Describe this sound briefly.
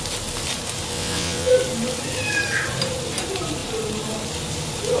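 Shredded chicken frying in oil in a non-stick pan, a steady low sizzle with occasional spatula scrapes.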